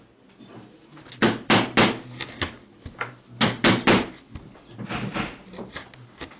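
A wood-carving chisel struck into wood with a mallet: two bursts of three loud knocks about two seconds apart, with lighter taps scattered before and after.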